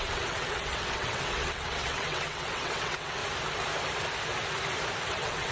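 Steady rush of water splashing in a public fountain, an even hiss with no breaks.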